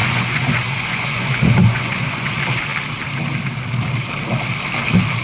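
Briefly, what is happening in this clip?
Water rushing and splashing along the hull of a J/24 keelboat sailing downwind at about 7 knots.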